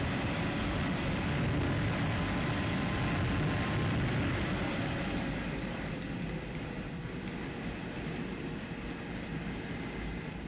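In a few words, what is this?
motorcycle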